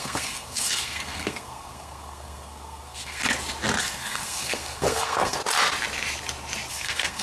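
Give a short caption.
Photobook pages being turned by hand.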